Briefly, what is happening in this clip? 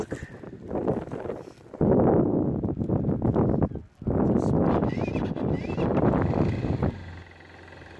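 Honda CBF 150's single-cylinder four-stroke engine on a cold start in the snow.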